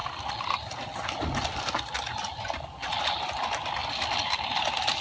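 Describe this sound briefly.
Children making buzzing engine noises with their mouths, a lip-trilled "brrrm", while pushing toy tractors through dirt.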